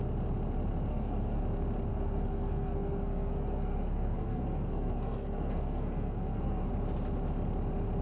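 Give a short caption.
Volvo B7RLE bus's 7-litre six-cylinder diesel engine idling steadily with the bus stationary, heard from inside the passenger saloon.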